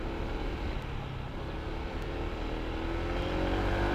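Honda ADV 160 scooter's single-cylinder engine pulling on a gradual uphill, its pitch rising slowly as it gains revs, over a steady low rumble.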